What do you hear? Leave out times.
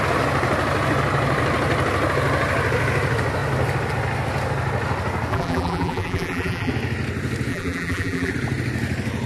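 Two-wheel power tiller's single-cylinder diesel engine running steadily with a rapid, even chugging as the tiller works through wet mud, growing slowly fainter as it moves away.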